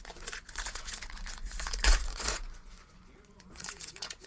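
Foil wrapper of a 2022 Topps retail baseball card pack crinkling and tearing as it is ripped open by hand, with the loudest tear about two seconds in.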